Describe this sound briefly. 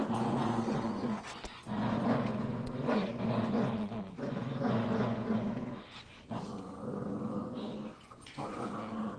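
Two small dogs growling near-continuously as they tug on a plush toy in play, with a few short breaks.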